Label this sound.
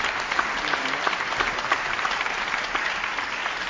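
applause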